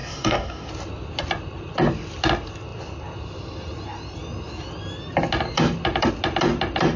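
Silicone spatula knocking and scraping against a frying pan while stirring grated carrots in oil: scattered sharp clicks, a few in the first half, then a quick run of them about five seconds in.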